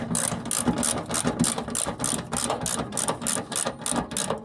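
Ratchet with a 7 mm socket clicking rapidly and evenly, about five clicks a second, while tightening a worm-drive hose clamp on a fuel pump hose.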